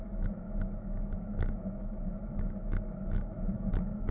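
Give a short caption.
Steady road rumble and wind noise from a camera mounted on a moving bicycle.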